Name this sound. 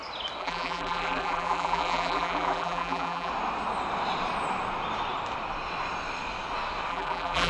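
train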